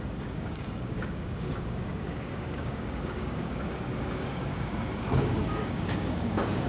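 Steady low outdoor background rumble, with a single sharp knock a little past halfway through and a low hum rising near the end.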